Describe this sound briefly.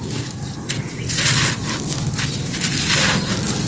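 Dry compressed red-dirt slabs crumbling in the hands: a gritty, crunchy crackling of breaking clods, with loose dirt pouring and pattering down through the fingers, over a low steady rumble.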